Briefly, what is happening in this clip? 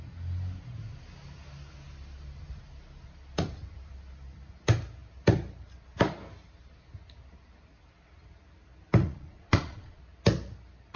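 A wide-bladed cleaver chopping through raw chicken onto a plastic cutting board: about ten sharp chops in groups of two to four, with pauses between them.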